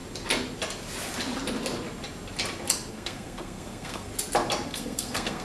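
Wooden toy train cars and track pieces clicking and knocking together as they are pushed and handled: irregular light taps and clacks.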